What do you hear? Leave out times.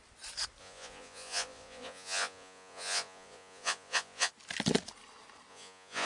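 Short, irregular scraping strokes of a knife whittling a small twig thinner, each stroke shaving off wood.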